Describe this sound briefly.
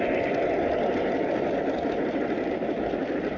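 Model train running along its track.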